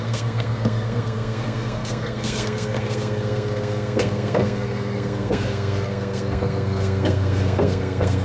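A hand spray bottle spritzed several times in quick, short shots during the second half, over a steady low electric hum.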